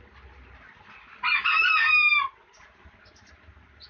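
A rooster crowing once: a single call of about a second, starting about one and a half seconds in and falling slightly in pitch at the end.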